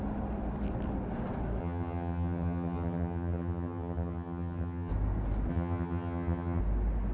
one minute for this corner: Partizanska cesta 7
Maribor, Slovenia, 20 August 2012, 18:44